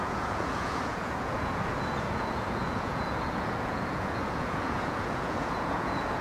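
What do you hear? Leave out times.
Steady outdoor street ambience: a continuous hum of road traffic.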